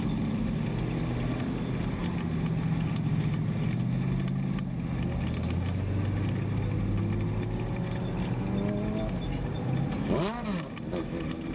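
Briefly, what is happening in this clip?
Race truck's engine at full run around a dirt oval, rising in pitch as it speeds up along a straight and dropping as it backs off, several times over.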